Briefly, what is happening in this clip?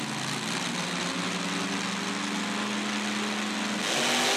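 Monster truck's supercharged V8 running at a steady, held pitch.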